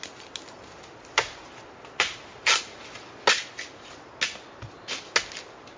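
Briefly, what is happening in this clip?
Machete blade chopping into a palm trunk.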